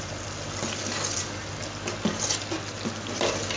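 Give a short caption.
Metal ladle stirring a pot of simmering curry in an aluminium pot, the liquid bubbling steadily over a low hum.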